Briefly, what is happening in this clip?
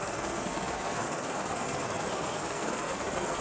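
Steady, dense background noise of a crowded city square.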